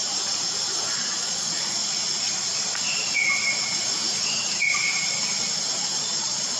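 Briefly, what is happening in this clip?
Steady, high-pitched chorus of insects such as crickets.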